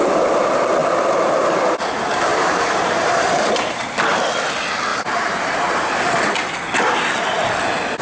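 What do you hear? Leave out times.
Skateboard wheels rolling on concrete, broken by several sharp clacks of the board popping and landing.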